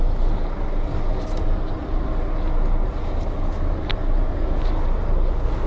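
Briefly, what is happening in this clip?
Volvo truck's diesel engine running steadily at low speed, heard from inside the cab as a deep rumble.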